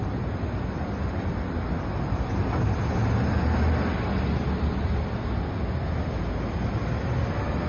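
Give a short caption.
Street traffic noise: a steady low rumble of vehicles on the surrounding city streets.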